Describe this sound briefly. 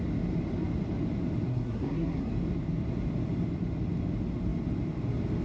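Steady low rumble of a Boeing 737-800's cabin in descent, its CFM56-7B engines and the airflow heard from a window seat over the wing, with a faint thin whine throughout.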